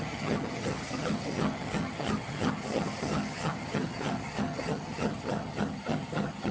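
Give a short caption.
Schools-class three-cylinder steam locomotive No. 925 Cheltenham pulling away with its train.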